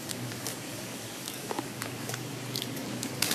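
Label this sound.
plastic bag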